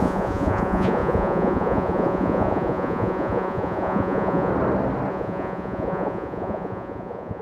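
Twin-engine jet airliner passing overhead: a loud, steady rumble of engine noise that slowly fades toward the end.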